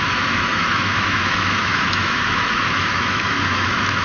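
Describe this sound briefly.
Turbine noise from a parked Antonov An-124-100: a steady hiss with a thin, constant high-pitched whine.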